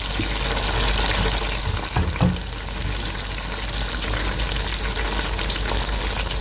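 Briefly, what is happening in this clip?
Sliced onions frying in hot oil in a pot, sizzling steadily with fine crackles and spits.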